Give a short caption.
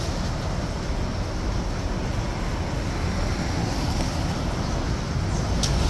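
Rainy city street ambience: a steady hiss of traffic and rain.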